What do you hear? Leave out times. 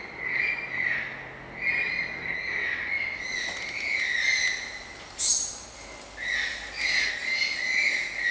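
Forest ambience of insects and birds calling: a shrill call wavers around one high pitch in pulses.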